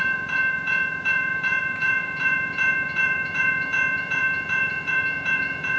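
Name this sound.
bell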